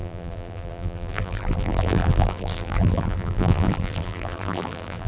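Kayak paddle strokes: the blades dip in and water splashes and drips irregularly for a few seconds, starting about one and a half seconds in.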